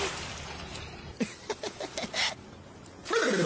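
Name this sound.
water splash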